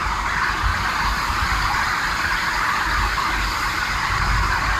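Storm surf breaking over a seawall, with wind, heard from behind window glass as a steady rushing hiss over an uneven low rumble that swells about four and a half seconds in.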